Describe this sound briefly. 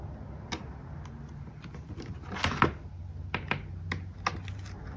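Scattered light clicks, taps and scraping from a metal pry tool and fingers working the shattered glass of an iPad Air screen, with a few sharper clicks along the way.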